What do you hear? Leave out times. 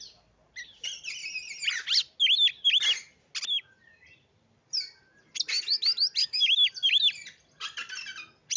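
Oriental magpie-robin (kacer) singing in phrases.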